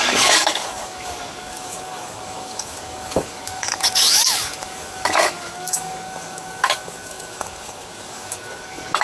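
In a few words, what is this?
angle grinder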